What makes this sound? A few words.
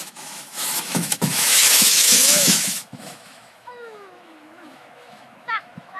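slide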